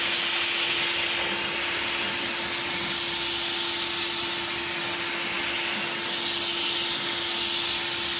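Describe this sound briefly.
Greenworks 1700-PSI electric pressure washer running steadily while spraying soapy water through its foam cannon bottle attachment. A loud hiss of spray sits over the motor and pump's steady hum.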